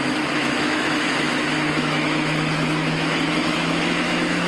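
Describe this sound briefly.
Boeing 777 freighter's GE90 turbofan engine starting up.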